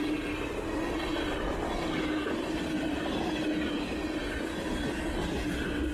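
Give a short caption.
Freight cars of a fast Norfolk Southern train rolling past close by, wheels clattering in a steady repeating rhythm.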